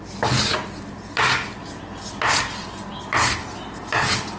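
A knife blade knocking and scraping on a wooden board, five times at about one-second intervals, as dough stuck to the board is pried loose.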